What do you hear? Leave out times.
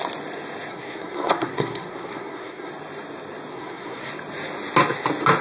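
Plastic bag crinkling as a plate is lifted off a stainless steel bowl of soaking water.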